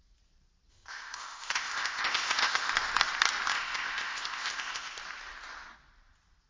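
Audience applauding. It starts about half a second in, builds quickly and dies away about five and a half seconds in.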